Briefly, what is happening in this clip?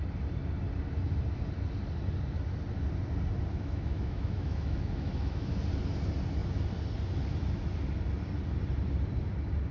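Steady low road and engine rumble with tyre noise, heard from inside a car driving along a highway.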